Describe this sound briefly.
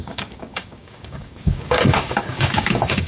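Metal extension tubes and fittings of a vintage Nilfisk GA70 vacuum cleaner being handled and pushed together: irregular clinks, knocks and scrapes of metal on metal, with quiet gaps between.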